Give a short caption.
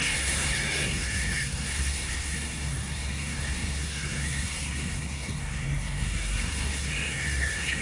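Small birds chirping and calling over a steady outdoor background of hiss and low hum.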